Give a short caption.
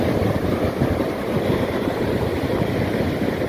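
Rough sea surf breaking and washing up the beach in a steady rush, with wind buffeting the microphone.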